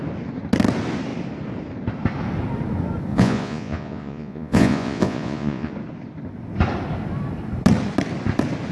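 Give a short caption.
Aerial firework shells bursting overhead.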